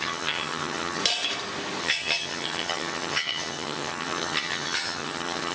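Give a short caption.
Blacksmith's small hammer tapping lightly on a small hot steel figurine piece on the anvil.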